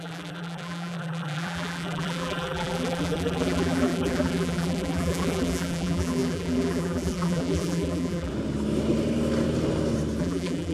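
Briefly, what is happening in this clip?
Four-wheel-drive engine working at low speed off-road.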